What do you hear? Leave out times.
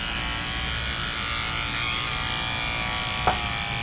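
Cordless electric dog clippers running with a steady hum as they trim the hair between a standard poodle's toes.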